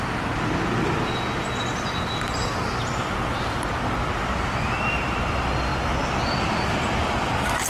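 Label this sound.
traffic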